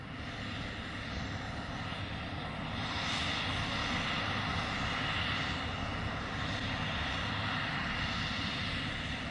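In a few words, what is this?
drone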